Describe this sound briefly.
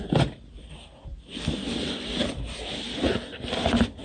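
Cardboard shipping box being opened by hand: the cardboard rustles and scrapes, with several sharp knocks and clicks.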